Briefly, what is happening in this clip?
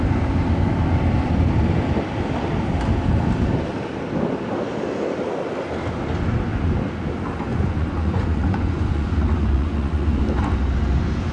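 Heavy earthmoving machinery working: the diesel engines of a crawler bulldozer and excavators running in a steady, loud drone.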